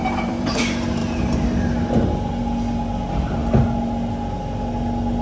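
Inside a Kawasaki C151 metro train: the door-closing chime beeps to an end and the doors shut with a knock just under half a second in. About one and a half seconds in, a new steady whine joins the carriage hum, with another knock a couple of seconds later.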